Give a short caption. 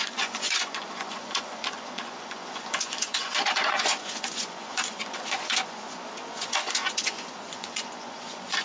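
Hard plastic clicks and knocks of PVC pipe being pushed into PVC elbow and tee fittings and set down on a wooden workbench, coming irregularly throughout.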